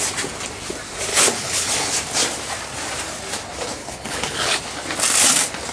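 Rustling and shuffling of bedding and clothing as people move about by the bunks, with scattered soft knocks, the loudest about one and a half seconds in and again near the end.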